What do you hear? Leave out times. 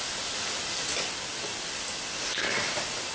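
Frikandel deep-frying in a home deep fryer: hot oil sizzling with small scattered crackles.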